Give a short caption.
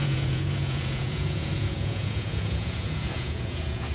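BMW E92 328i's straight-six exhaust, through catless headers and a Cherry Bomb resonator, running under way over a steady hiss. Its note holds steady, drops.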